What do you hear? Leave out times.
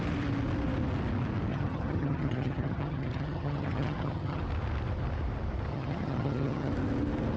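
Triumph Street Triple's three-cylinder engine heard under heavy wind rush, on track. The engine note falls as the bike slows into a corner.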